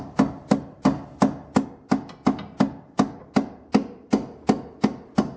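Hammer tapping steadily on metal at a brake hose fitting, about three sharp blows a second, each with a short ring, to drive the fitting tight.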